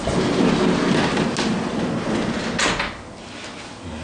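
A large glazed sliding door being slid along its track: a rumbling rolling noise for about three seconds with a light click partway, ending in a sharp knock as it reaches its stop, followed by a quieter background.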